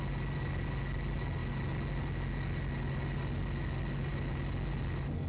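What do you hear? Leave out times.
Warship's engines and machinery heard from on deck.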